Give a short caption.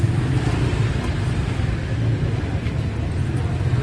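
Steady low rumble of motor traffic, with no distinct events standing out.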